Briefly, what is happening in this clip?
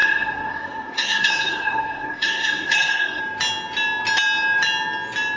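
Electric bells of an FS 64 level crossing ringing, four bells striking out of step in a fast, uneven metallic clatter while the barriers come down.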